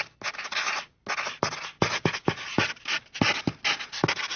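Pen scratching on a paper notepad as a message is written out by hand, a run of quick strokes with short pauses between them.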